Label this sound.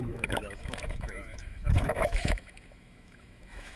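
bubbles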